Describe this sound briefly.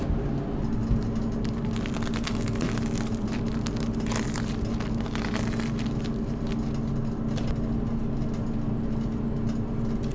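Crepe-making utensils working at a round crepe griddle: scattered scrapes, taps and clinks of metal tools.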